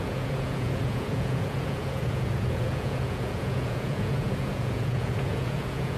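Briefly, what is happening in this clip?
Steady low mechanical hum of a gym's ventilation or air-conditioning plant.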